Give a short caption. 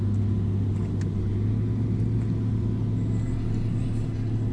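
Steady low electric hum of a bass boat's bow-mounted trolling motor running at an even speed.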